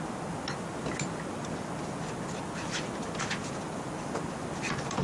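Scattered light metal clicks and clinks as a steel axle bracket and bushing are set between the jaws of a bench vise and the vise handle is turned, with a cluster of knocks near the end, over faint room hiss.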